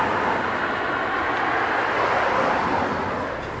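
City street traffic: a steady hiss of cars passing on the road, swelling slightly around the middle.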